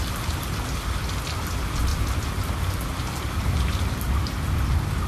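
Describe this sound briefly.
Steady rain falling, a continuous hiss with a low rumble beneath and many small ticks of drops.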